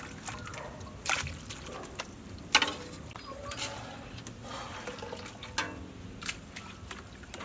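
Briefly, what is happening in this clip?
Kitchen sounds of water splashing, with scattered sharp clinks and knocks of utensils and bowls.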